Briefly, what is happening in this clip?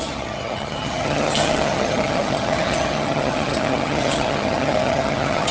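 R62A subway train running on the track with a steady rumble and regular clicks.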